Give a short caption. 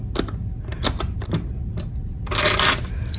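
Sharp clicks and metallic rattles of a wall-mounted key lockbox being worked open and its keys taken out.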